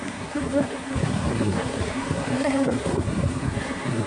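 Honeybees buzzing steadily from an open hive, a frame crowded with bees held close to the microphone. Two brief louder sounds come close together about three seconds in.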